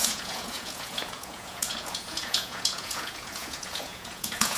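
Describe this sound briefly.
Several puppies eating dry kibble from a stainless-steel feeding dish, with pellets and teeth clicking and rattling against the metal in a busy, uneven patter.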